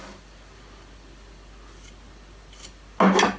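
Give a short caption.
Wool being worked through a hand-cranked drum carder.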